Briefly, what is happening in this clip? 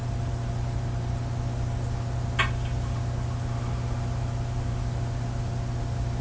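Steady electrical hum and hiss from an electric guitar amplifier switched on while the strings are silent.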